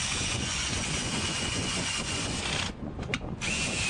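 A small electric motor running steadily with a high whine, like a power drill. It cuts off about three seconds in, and a second short whine comes near the end.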